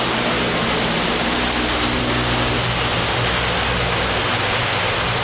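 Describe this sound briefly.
Steady hiss and low hum of air conditioning and ventilation in a basement room.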